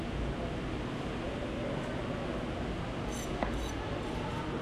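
A steady, loud, low rumbling background din in a fast-food restaurant, with a few light clinks about three seconds in.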